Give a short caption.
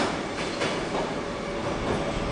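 Converted R188 subway train leaving the station.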